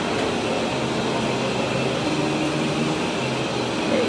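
Steady mechanical hum and rush of air, the room tone of an indoor shop, with a faint low steady hum running under it.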